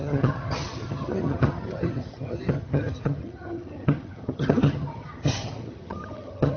Pflügerstraße, Berlin, Germany - Basketball Court and Childrens Playground
Recorded with a Zoom H5. Placed on the side of the court with the Basketball hoops on the left and right.
Children's playground is on the other side of the court.
August 2018